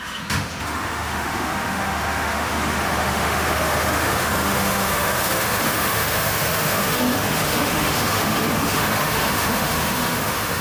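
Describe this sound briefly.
Massey Ferguson 7616 Dyna 6 tractor's six-cylinder diesel engine running steadily under load while pulling a Claas Variant 480 RC round baler that is picking up and rolling hay.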